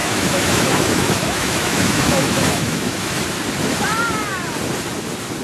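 Beehive Geyser erupting: the steady rushing hiss of its water column jetting from the narrow vent of its geyserite cone.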